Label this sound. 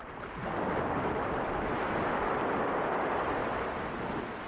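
surf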